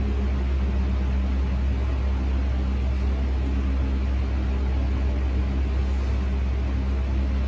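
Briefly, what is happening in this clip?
Steady low electric hum of a running machine, unchanging throughout.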